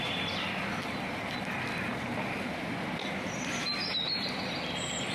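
Steady outdoor background noise with a few short, high bird chirps about two-thirds of the way through, and a couple of faint clicks.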